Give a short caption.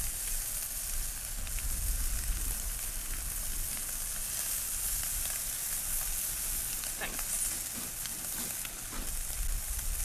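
Scallops searing in melted butter in a frying pan: a steady sizzle, with a low rumble underneath.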